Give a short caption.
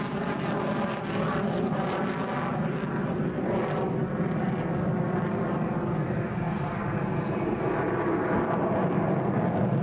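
Jet engine of an F-16D Fighting Falcon, loud throughout as the fighter flies past and pulls away.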